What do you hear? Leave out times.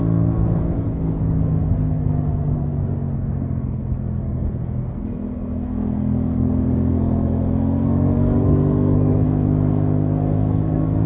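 Aprilia Tuono 660 parallel-twin engine under way, heard from the rider's seat.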